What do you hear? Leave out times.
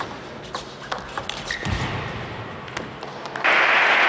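Table tennis rally: a celluloid ball clicking off bats and table in quick strokes.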